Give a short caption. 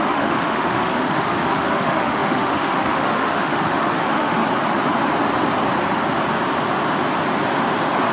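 Steady, even rushing noise of fast, typhoon-swollen river water mixed with city traffic. No distinct engine note stands out.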